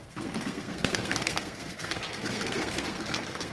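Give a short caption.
Domestic pigeons cooing.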